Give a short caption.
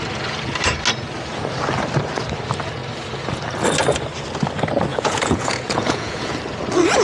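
Rope and gear being handled on a boat deck: scattered knocks, thumps and rustles over a steady low hum.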